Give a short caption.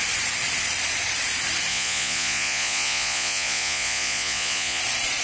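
Electric rotary buffer (polisher) with a wool bonnet pad running at a steady speed, buffing polishing cream into a yellowed, scratched plastic motorcycle headlight lens. A steady, even hiss and whine from the motor with a low hum underneath.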